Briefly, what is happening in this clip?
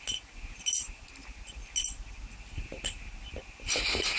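Dog licking peanut butter out of a jar with its muzzle inside it: a string of irregular licking clicks.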